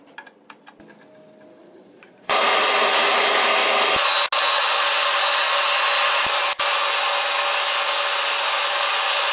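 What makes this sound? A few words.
drum sander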